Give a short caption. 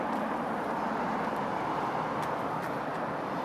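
Steady rush of road traffic from the multi-lane road beneath a footbridge, the continuous tyre-and-engine noise of passing cars.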